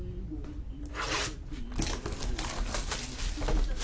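Plastic shrink-wrap crinkling and tearing as a sealed trading-card box is unwrapped, in short rustling bursts: one about a second in, then several more from two seconds on.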